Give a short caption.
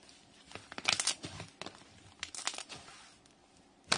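Thick white matte slime, white slime mixed with a dish-soap and cornstarch clay, being pressed, squeezed and stretched by hand. It gives irregular sharp crackles, pops and tearing sounds, in quick clusters with short pauses between.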